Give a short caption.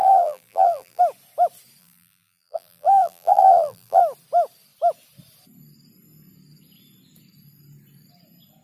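Spotted dove cooing: five phrases, each a short run of rounded, throaty coo notes.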